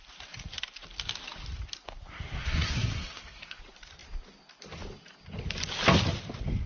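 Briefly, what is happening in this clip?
Leafy cut branches being gathered off the grass and thrown onto a wooden trailer.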